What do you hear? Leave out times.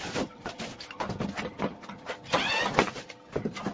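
Irregular knocks and clatter of boards being handled and fed through a manual roller press.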